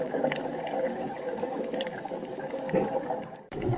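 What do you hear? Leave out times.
Underwater sound of hookah diving: bubbling from the divers' breathing over a steady engine hum carried through the water, with faint scattered clicks.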